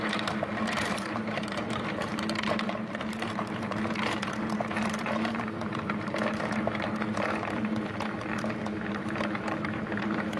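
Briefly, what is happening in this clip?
Laser-cut wooden marble machines running on an electric motor: a steady motor-and-gear hum under a constant clatter of steel ball bearings rolling and clicking along wooden tracks, lifts and drops.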